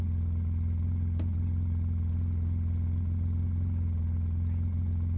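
Engine idling steadily with a low, even hum, likely the tow vehicle waiting with the rope slack. Two sharp clicks, one right at the start and one about a second in.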